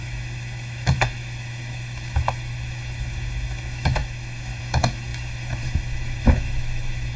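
Sparse keystrokes on a computer keyboard, about six separate clicks, as a search word is typed, over a steady low hum.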